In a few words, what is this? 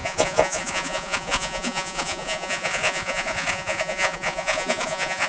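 pastel pencil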